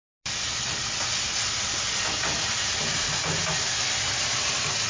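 Minced meat sizzling in a frying pan on a gas stove while it is stirred with a wooden spatula, with a few faint scrapes of the spatula against the pan. The sizzling starts abruptly about half a second in.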